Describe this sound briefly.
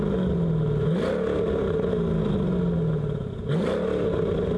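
Supercharged V8 sports cars accelerating hard at full throttle: the exhaust note climbs in pitch and drops back at each upshift.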